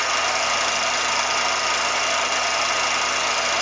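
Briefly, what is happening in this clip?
Film projector running steadily: an even mechanical whir with hiss and a few constant hum tones, with no sound from the train itself, since the film is silent.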